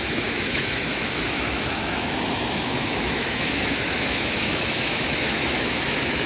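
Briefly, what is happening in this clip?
A fast-flowing stream rushing steadily.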